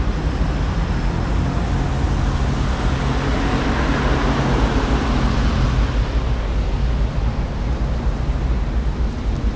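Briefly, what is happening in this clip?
Road traffic ambience.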